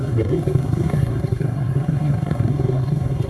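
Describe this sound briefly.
Small underbone motorcycle engine running steadily with a low, continuous drone as the bikes are worked up a steep dirt slope.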